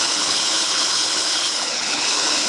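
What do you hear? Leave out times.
Food processor motor running at full speed, chopping a packed bowl of mushrooms, cooked garbanzo beans and chopped vegetables into a meatloaf mix.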